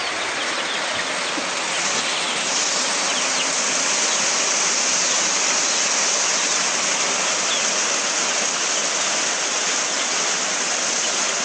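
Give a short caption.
Chickens feeding amid a steady rushing background noise.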